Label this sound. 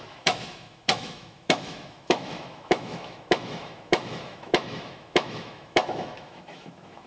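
hammer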